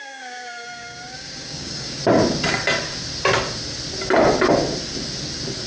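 Sharp metal-on-metal strikes, six of them in two clusters about two and four seconds in, as a steel seat-rail bracket is knocked into place on an engine mount. Before them a faint falling whine fades away.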